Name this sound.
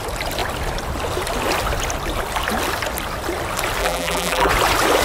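water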